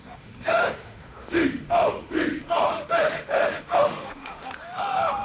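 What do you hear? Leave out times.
A football team shouting together during warm-up drills.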